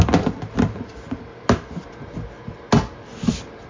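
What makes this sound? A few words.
rat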